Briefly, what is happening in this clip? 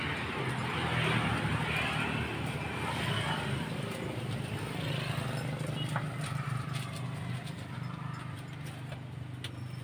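Motorbike traffic passing on a street: engines swell and fade as they go by, over a steady low hum.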